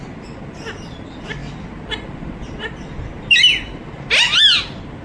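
Caged pet parakeet giving soft, short falling chirps about every half second, then two loud calls: a short one about three and a half seconds in and a longer one that rises and falls about four and a half seconds in.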